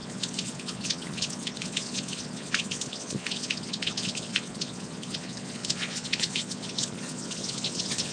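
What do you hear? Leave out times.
Water running out of the open hull drain of a Mako Pro Skiff and splattering onto pavement as a steady stream with a constant patter of drops. It is water that got into the hull during a single day afloat with the live well and aerator unused, a leak that has kept it running for minutes without stopping.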